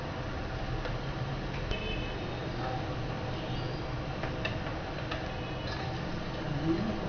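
A pot of hotpot broth at a full boil on a tabletop gas burner: a steady low rumble. A few light clinks of metal ladles against the pot come as the foam and onion are skimmed off.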